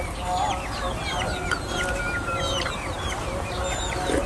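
Birds chirping, with chickens clucking: a dense run of many short chirps overlapping one another.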